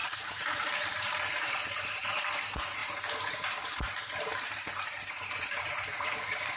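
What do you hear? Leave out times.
Cut okra, still wet from washing, sizzling steadily in hot oil in a frying pan, with a few sharp clicks. The hiss eases slowly as the pan settles.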